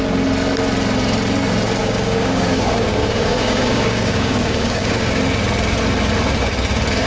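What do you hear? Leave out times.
Steady, unbroken vehicle engine hum with a low drone.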